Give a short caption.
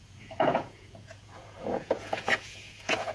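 Cardboard packaging handled by hand.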